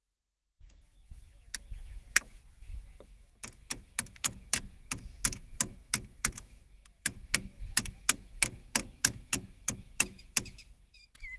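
Repeated sharp metal striking, a hammer working the universal-joint cross of a blower sprayer's drive shaft into its yoke. The blows come irregularly at first, then settle into a steady run of about three or four a second before stopping near the end.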